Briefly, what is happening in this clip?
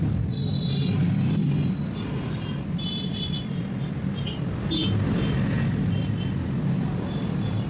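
Steady low rumbling background noise, with a few short high tonal chirps scattered through it.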